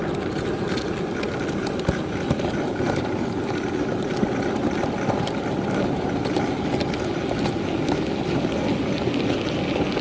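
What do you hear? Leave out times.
Model freight train running along the track, heard through a camera riding on the train: a steady rolling rumble with light clicks from the wheels and rail joints. It eases off as the train slows.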